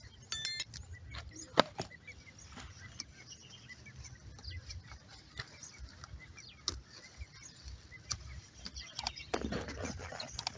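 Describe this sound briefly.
Amaranth leaves and stems rustling and clicking as they are picked by hand and dropped into a plastic basin, with birds chirping.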